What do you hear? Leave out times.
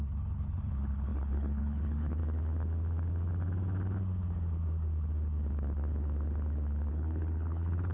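Go-kart engine running hard around a lap: its pitch climbs slowly under acceleration, drops off when the throttle comes off, and climbs again, several times over.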